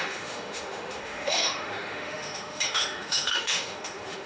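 Steel ladle clinking against the inside of a steel pot while stirring thin rava dosa batter: one clink about one and a half seconds in, then a quick run of several clinks around three to four seconds in.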